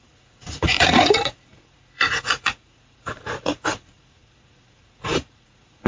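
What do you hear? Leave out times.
Tabletop handling noises of a plastic yogurt tub and a metal spoon: scattered light clinks and knocks.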